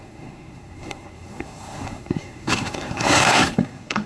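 A few faint handling ticks, then a rustle of shoebox tissue paper lasting about a second near the end.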